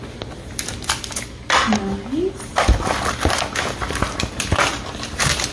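Crinkling of plastic wrappers and bags being handled, dense with small crackles, starting about half a second in. A single dull knock on the wooden table about two and a half seconds in.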